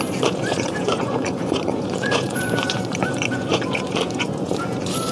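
Close-miked chewing of curry-soaked nasi kandar rice: soft, irregular wet mouth clicks and smacks at low volume.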